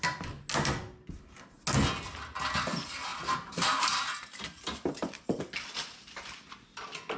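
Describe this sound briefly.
Green plastic packing strapping being worked loose and pulled off a steel-framed cardboard shipping crate: irregular knocks and clicks against the crate.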